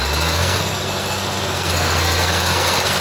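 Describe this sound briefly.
Crawler bulldozer's diesel engine working.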